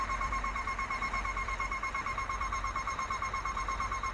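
An in-cab warning buzzer beeps rapidly and evenly, about seven beeps a second, while the dump body is raised with the PTO engaged. Underneath, the Scania P420 truck's diesel engine idles steadily.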